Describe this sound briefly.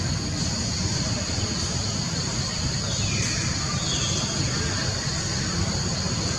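Steady high-pitched insect chorus buzzing continuously over a low background rumble.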